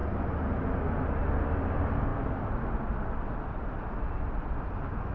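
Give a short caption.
City street traffic.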